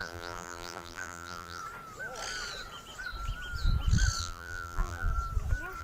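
Small birds calling continuously: a steady string of short chirps with quick, high rising notes above them, and a few louder calls. Intermittent low rumbling lies underneath.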